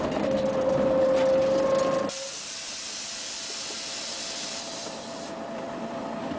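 Interior of a 1996 Scania CN113ALB city bus driving on a wet road: steady running noise with a whine. About two seconds in the sound changes abruptly, and a hiss lasts for about three seconds over a steadier, higher whine.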